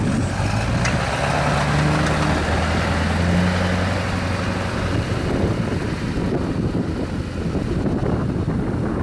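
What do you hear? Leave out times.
Chevrolet Silverado dually's 6.6 L Duramax diesel engine working under load while pushing snow with a Western V-plow, with the plow blade scraping.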